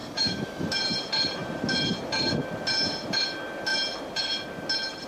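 Freight train of hopper wagons rolling through a curve: the wheels squeal on the rails in a high, steady-pitched tone that comes and goes about twice a second, over the rumble and knocking of the wagons.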